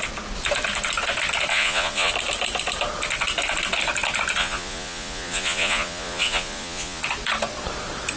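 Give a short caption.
Typing on a computer keyboard: a fast run of keystrokes.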